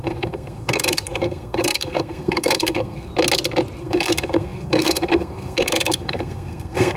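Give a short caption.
Socket ratchet wrench clicking in short repeated bursts, about a dozen back-swings, as it tightens the bolt on a battery's negative terminal post.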